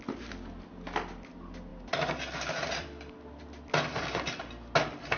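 A metal cooking pot with a glass lid handled on a burner: a few short bursts of clatter and rattle from the pot and lid.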